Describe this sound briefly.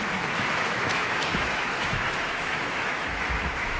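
Audience applauding in a concert hall.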